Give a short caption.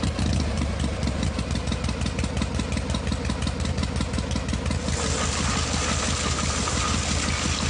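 Miniature model engine running steadily with a fast, even pulse, driving a belt. Its tone shifts abruptly a few times.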